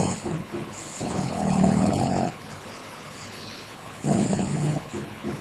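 Pug snoring in its sleep: rasping snores a few seconds apart, the longest about a second in, with a soft fluttering rattle between them.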